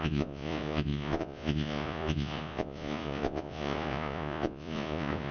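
Brothers Pyrotechnics 'Make My Day' 107-shot firework cake firing: sharp reports about twice a second at uneven spacing, some in quick pairs, over a steady rush of noise between them.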